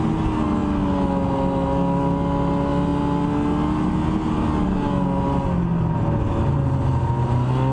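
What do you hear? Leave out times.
1989 Ski-Doo Formula Plus snowmobile's two-stroke engine running under way.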